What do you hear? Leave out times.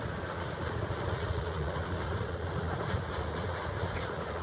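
Terex TBG640 horizontal grinder running under load, chewing up tree stumps and roots: a steady low engine drone under a dense, noisy grinding clatter with frequent short knocks of wood being broken.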